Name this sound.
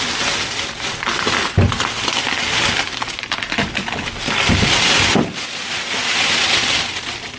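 grater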